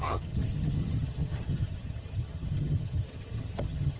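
Wind buffeting the microphone, giving an uneven low rumble, with a brief hiss about a quarter second in and a small click near the end.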